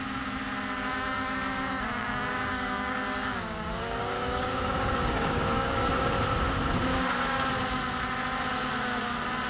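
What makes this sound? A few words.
drone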